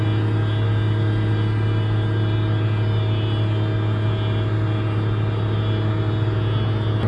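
Steady electric hum with several held tones from a large hangar's sliding-door drive motors as the doors slowly open. Near the end it gives way to a slightly louder, noisier hangar background.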